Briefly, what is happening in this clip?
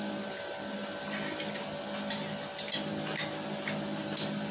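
Close-up eating sounds: chewing and mouth smacks on noodles.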